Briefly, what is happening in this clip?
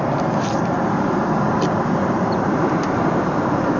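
Steady cabin noise of a Boeing 777-300ER in flight: the even rush of engines and air past the fuselage.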